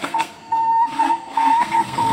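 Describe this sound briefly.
Diesel dump truck loaded with oil palm fruit bunches, its engine running steadily.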